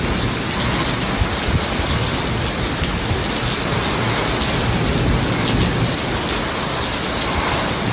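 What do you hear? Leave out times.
Heavy rain pouring steadily onto a stone patio and swimming pool, with strong gusting wind.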